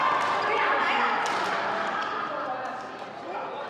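Several people talking at once in a large sports hall, with a few short sharp taps among the voices; the chatter fades toward the end.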